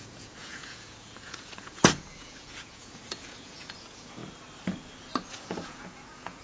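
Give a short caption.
Scattered clicks and knocks of a restored foot tyre pump's painted frame, cylinder and parts being handled and fitted together.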